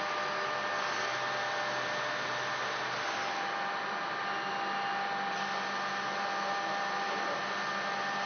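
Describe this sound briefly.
Weeke Venture 108M five-axis CNC machining centre running.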